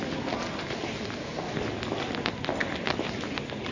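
Footsteps on a hard floor in an indoor shopping arcade, a run of short sharp steps over the steady background noise of the concourse.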